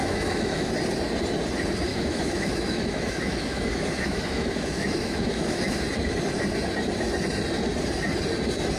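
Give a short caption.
Freight train cars rolling past on the rails in a continuous steady rush, with a faint high whine at times.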